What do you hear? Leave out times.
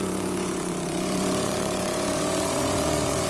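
Honda 2.3 air-cooled four-stroke outboard motor running hard with its pitch wavering as it pulls against a grapnel anchor snagged on the seabed.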